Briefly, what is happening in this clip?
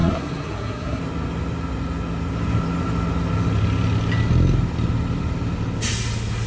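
Cat 322C hydraulic excavator's diesel engine running under load while digging and loading dirt into a dump truck, its pitch shifting up and down with the work.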